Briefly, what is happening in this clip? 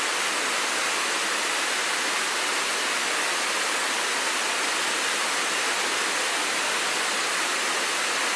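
Waterfall cascading over rocks.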